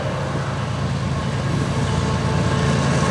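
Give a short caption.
Diesel locomotives of a freight train, led by a GE ES44C4, passing close with the engines running loud.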